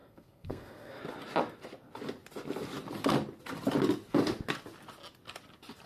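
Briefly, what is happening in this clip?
Hands working at a bicycle repair bench: irregular rustling, clicks and scrapes of parts and packaging being handled.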